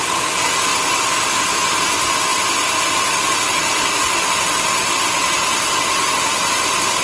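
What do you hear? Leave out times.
A large sawmill band saw running steadily, a continuous even mechanical noise with a faint steady whine.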